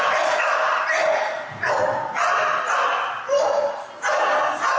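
A dog barking over and over while it runs an agility course, about eight sharp barks in quick succession, echoing in a large hall.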